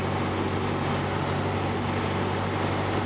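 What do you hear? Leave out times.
Single-engine light propeller plane's piston engine and propeller droning steadily, heard from inside the cockpit, on approach to land.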